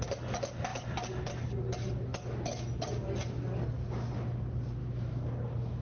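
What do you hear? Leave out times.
Rubber spatula scraping and clicking against a stainless steel mixing bowl in quick, irregular strokes as beaten egg whites are folded into a lemon batter, over a steady low hum.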